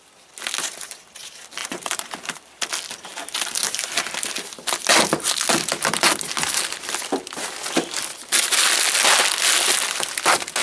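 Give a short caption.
Plastic jacket of a 6-inch insulated flexible duct crinkling and crackling under the hands as duct tape is pulled off the roll and pressed around it, in irregular bursts.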